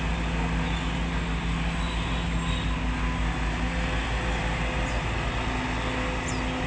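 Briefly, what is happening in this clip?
Diesel engine of a long-reach amphibious excavator running steadily as it swings its boom and digs river mud, a low engine hum whose note shifts a few times as the hydraulics take load.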